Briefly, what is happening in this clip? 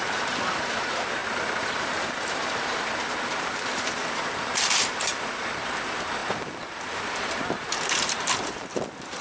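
Street ambience with indistinct voices, broken by several sharp metal clanks from an ambulance stretcher being wheeled and loaded.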